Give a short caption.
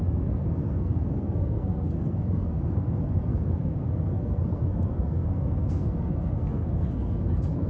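Steady low rumble of airliner cabin noise in flight, even in level throughout, with faint voices in the background.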